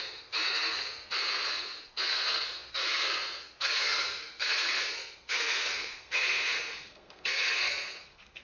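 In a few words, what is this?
model locomotive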